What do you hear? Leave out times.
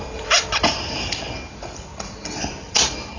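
A few sharp clicks and knocks at irregular intervals.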